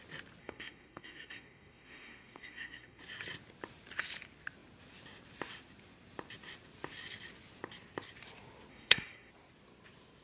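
Pencil writing on graph paper: faint, short scratchy strokes and little taps as numbers are written, with one sharp click about nine seconds in.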